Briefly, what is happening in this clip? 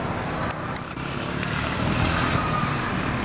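Street traffic: road vehicles passing steadily.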